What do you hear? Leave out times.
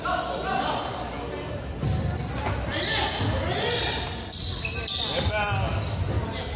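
Basketball bouncing with scattered low thuds on a hardwood gym floor, with voices calling around the court, in a large echoing gym.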